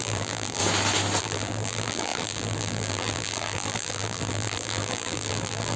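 Bouquet wrapping paper rustling and crinkling in the hands as the sheets are folded and pulled around a flower bouquet, in irregular crackles, over a low steady hum.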